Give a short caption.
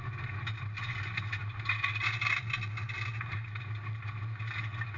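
Rally car driven flat out on a gravel stage, heard inside the stripped cabin.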